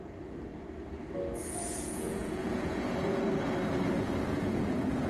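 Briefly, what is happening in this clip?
Container freight train hauled by Class 90 electric locomotives running through a station at speed: a loud, steady rush of wheels and container wagons on the rails.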